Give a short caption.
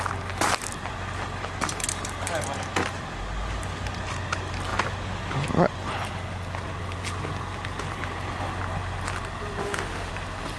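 Fire truck siren holding a steady pitch.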